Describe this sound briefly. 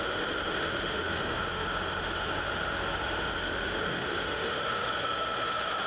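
Ingersoll Rand 185 rotary-screw air compressor running on its John Deere diesel.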